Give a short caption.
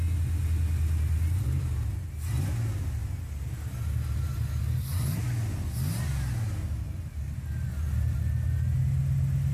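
Corvette V8 in a Chevy pickup running loud, with a steady low idle rumble, revved in short blips again and again, a dozen or so times.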